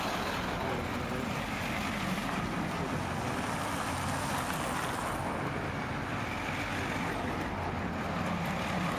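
A line of police vans driving past one after another on a city street: steady engine and tyre noise.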